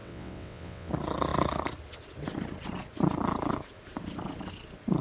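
Tabby-and-white house cat purring close up, in repeated swells about a second apart.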